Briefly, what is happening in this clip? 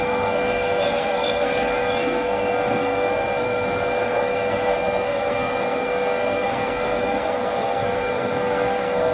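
Small electric blower running with a steady hum, forcing air through a pipe into a bucket of glowing charcoal briquettes to drive them to high heat. A few faint crackles and ticks come through now and then.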